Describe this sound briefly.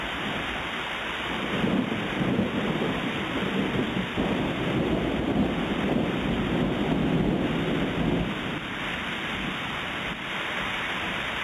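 Steady rain and wind in a summer storm.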